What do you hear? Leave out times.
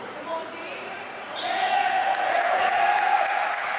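Live sound of an indoor basketball game in an echoing gym: the ball bouncing on the hardwood floor among repeated sharp knocks, with indistinct players' voices and calls.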